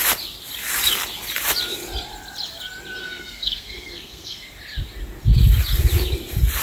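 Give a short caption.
Birds chirping.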